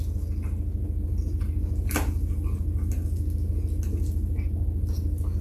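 Close-up eating sounds: soft chewing with a few light clicks of a metal fork against ceramic plates, over a steady low hum.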